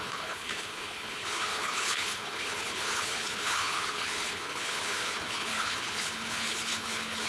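Broad trowel scraping over wet concrete in repeated strokes, smoothing out a joint line, over the steady hum of running machinery.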